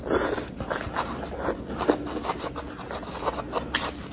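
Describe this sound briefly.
Close-miked chewing and crunching of a mouthful of a homemade Chipotle-style bowl with banana peppers and sauce.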